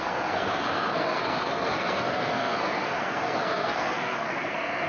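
Handheld gas blowtorch burning steadily with an even hiss, its flame played on copper coolant pipes to soften them into shape.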